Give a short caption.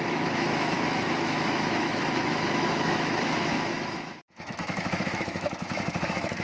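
Small engine running steadily, driving a roller sugarcane juice crusher as cane stalks are fed through.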